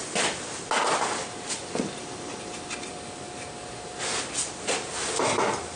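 Light clicks and rustling as an engine's oil pickup tube and its new seal are handled by hand, the sharpest click about a second in and a cluster of handling noises near the end, over a faint steady hum.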